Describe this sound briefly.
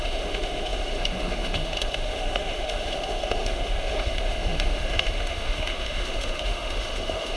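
Steady, muffled underwater water noise with a low rumble and scattered faint clicks.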